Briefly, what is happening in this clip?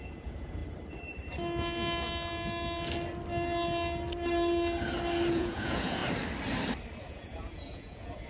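Indian Railways passenger train running past on the rails with a steady low rumble.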